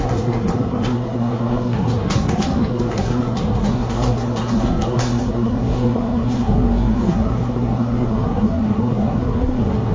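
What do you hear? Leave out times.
A steady low machine hum, with scattered light clicks and rustles from kittens playing among toys and bedding.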